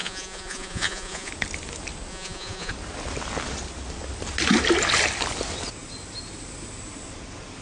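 River water sloshing, with a louder splash about four and a half seconds in and a few light clicks before it.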